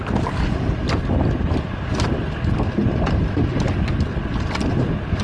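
Wind buffeting the microphone and water lapping around a small fishing boat, with a few scattered sharp clicks and taps from the gear.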